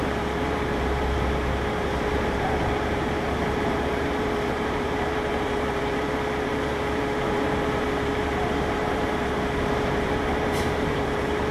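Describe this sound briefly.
A 3000-ton hot forming press running as it presses a red-hot steel plate into a dished tank head.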